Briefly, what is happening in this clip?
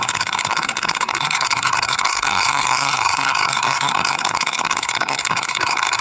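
A steady machine hum made up of several steady tones over a faint hiss, unchanged throughout.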